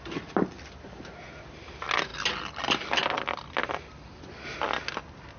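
Light metal clinks and scrapes as a cut-off steel control cable and its coil spring are picked up and moved about on asphalt. There is one sharp click about half a second in, then a cluster of clinks and scrapes from about two to four seconds, and a few more near the end.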